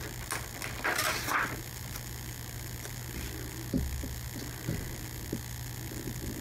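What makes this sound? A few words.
paper handling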